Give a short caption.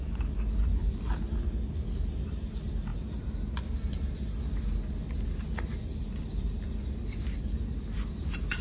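Blank metal cards handled by gloved hands: faint slides and scrapes as they are shuffled.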